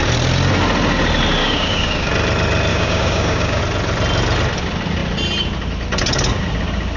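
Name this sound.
tractor engine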